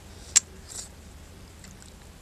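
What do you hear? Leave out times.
Close-up eating sounds of goat head curry and rice eaten by hand: wet chewing, lip smacks and the squelch of oily meat pulled from the bone, with sharp clicks and smacks scattered throughout.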